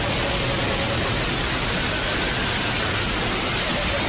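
Loud, steady static-like noise across the whole sound, with a faint wavering tone beneath it: a logo's audio wrecked by heavy G-major-style distortion.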